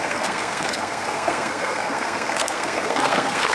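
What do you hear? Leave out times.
A shallow rocky stream running steadily.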